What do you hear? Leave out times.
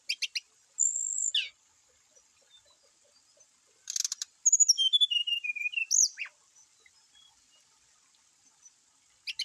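Brown-chested jungle flycatcher singing in five separate bursts of sharp, high whistled notes, several sliding down in pitch.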